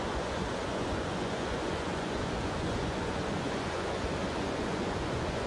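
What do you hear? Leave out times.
Heavy torrent of water pouring over the crest of the Grand Ethiopian Renaissance Dam: a loud, steady rush of falling water.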